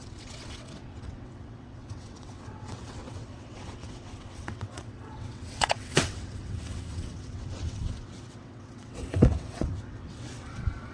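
Thin plastic wrapping crinkling and tearing as a roll of small black garbage bags is unwrapped and the bags handled, with two sharp clicks about six seconds in and a few dull knocks near the end.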